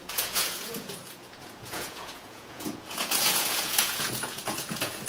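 A cat's claws scratching and scrabbling at a sisal-rope scratching post, in short scrapes and soft knocks, with a denser run of scratching a little past the middle.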